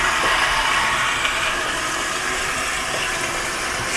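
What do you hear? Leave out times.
Water rushing steadily out of newly plumbed pipe, an even hiss.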